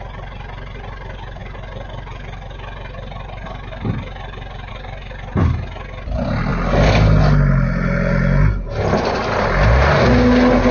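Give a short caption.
Truck engine idling steadily.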